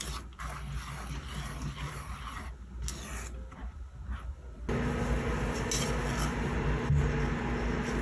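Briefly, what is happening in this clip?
Silicone spatula stirring and scraping an egg and brown-sugar mixture, the sugar not yet dissolved, in a stainless steel saucepan, in irregular strokes with short pauses.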